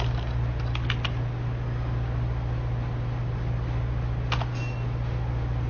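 Computer keyboard keystrokes: a few quick key clicks near the start, a couple more about a second in, and a single one at about four and a half seconds, as a terminal command is finished and entered. A steady low hum runs underneath.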